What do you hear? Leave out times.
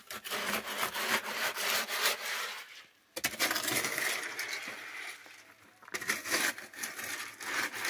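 A shovel scraping and churning wet concrete in a mixing trough: hand-mixing in repeated strokes, pausing briefly a few times.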